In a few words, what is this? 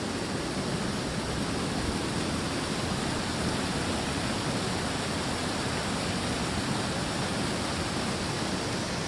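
waterfall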